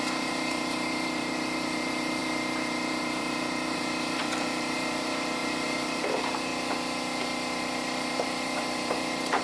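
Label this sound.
power tool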